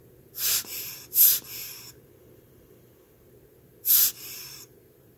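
Three short puffs of air from a hand air blower aimed at an open watch movement, two close together about half a second in and a third about three seconds later, to try to set the balance and escapement moving.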